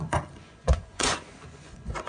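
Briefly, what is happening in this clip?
Hands handling a mechanical pencil, eraser and drawing paper on a desk: rubbing and scraping on the paper with several sharp knocks as things are set down.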